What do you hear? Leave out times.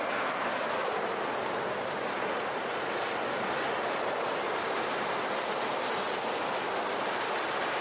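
Sea waves breaking and washing up a beach: a steady surf wash that swells and eases.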